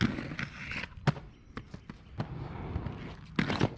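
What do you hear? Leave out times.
Aggressive inline skates rolling over concrete pavement and grinding with a crunch along a rough concrete ledge, with many sharp clacks as the skates jump onto and land off the ledge over several runs.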